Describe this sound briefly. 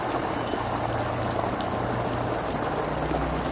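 Steady rush of running water as a shallow fish pond is drained.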